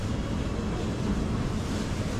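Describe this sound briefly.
Supermarket background noise: a steady low rumble and hum, as from refrigerated displays and ventilation.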